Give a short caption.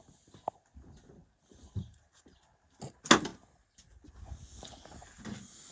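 Irregular knocks and rustling of cut tree logs being handled, with a few loud sharp knocks, and footsteps.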